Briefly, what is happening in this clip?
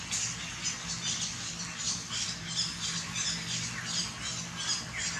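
An animal chirping.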